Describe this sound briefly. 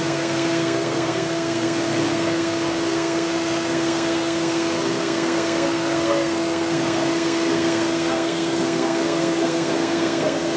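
CNC milling machine spindle with an end mill machining a wooden block.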